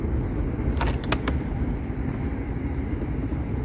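Steady low rumble, with a quick run of sharp clicks about a second in.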